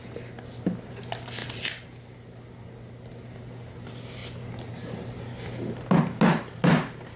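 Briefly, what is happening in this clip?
Cardboard watch packaging handled on a wooden table.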